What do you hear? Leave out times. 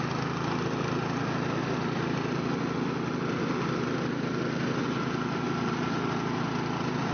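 Senci 7.5 hp single-cylinder four-stroke petrol engine on a push lawn mower running steadily at a constant speed while mowing grass.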